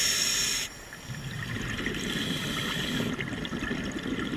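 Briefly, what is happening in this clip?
Scuba diver breathing through a regulator underwater.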